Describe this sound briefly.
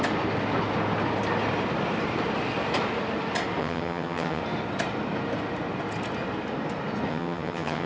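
Diesel locomotive hauling passenger coaches in along the platform, its engine running with a steady low note.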